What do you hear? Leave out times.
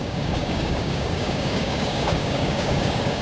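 Passenger train coaches running along the track at speed, heard from outside an open window: a steady rumble of wheels on rails with clickety-clack as the wheels cross the rail joints.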